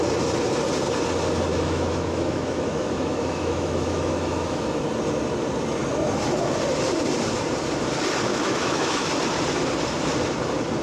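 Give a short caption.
Liebherr R 980 high-reach demolition excavator at work: steady heavy machine and hydraulic noise with a grinding, rail-like scrape.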